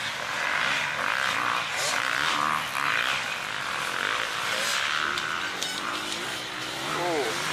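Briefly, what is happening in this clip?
Enduro motorcycles running on a dirt track, engine notes rising and falling as the riders work through the course, with voices in the background.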